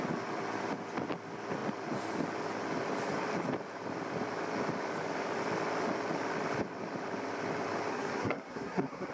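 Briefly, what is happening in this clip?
Mercedes-Benz MB-trac 1100's OM366A turbocharged inline-six diesel running steadily while the tractor drives, heard from inside the cab, with frequent rattles and knocks from the cab throughout.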